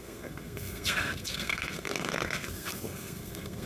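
Soft rustle of a picture book's paper page being turned by hand, one light rustle about a second in, then a louder rustle and swish around two seconds in.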